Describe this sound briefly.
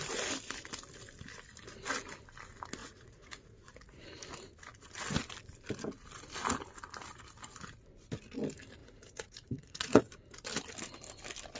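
Plastic parcel packaging being torn open and crinkled by hand, in irregular rustles with a few sharp clicks.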